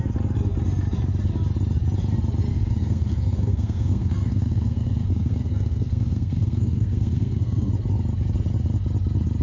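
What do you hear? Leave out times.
A vehicle engine idling steadily with an even, low rumble.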